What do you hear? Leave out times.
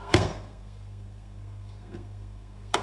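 A few clicks and knocks as a Nespresso capsule coffee machine is loaded and closed.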